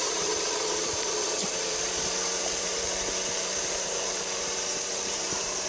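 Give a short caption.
HG P402 scale RC truck's electric motor and gearbox whining steadily as it drives.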